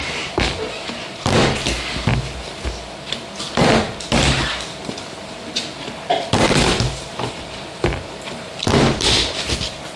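A 2-litre plastic bottle partly filled with liquid being flipped and landing on a wooden table: a loud thud about every two to three seconds, four times, twice followed by a second knock about half a second later.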